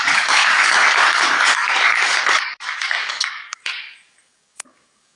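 Audience applauding, thinning to a few scattered claps and dying out about three and a half seconds in, followed by a single sharp click.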